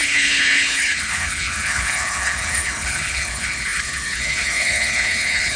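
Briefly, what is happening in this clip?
Handheld rotary tool spinning a small sanding drum against the edge of a steel axe head.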